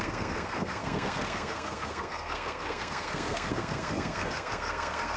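Fishing boat's engine running steadily, a constant low drone under a wash of wind and sea noise.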